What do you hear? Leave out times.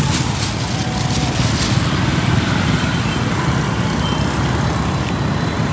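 Steady low outdoor rumble, with faint scattered ticks and scrapes of a small knife paring and cutting a firm green fruit held in the hand.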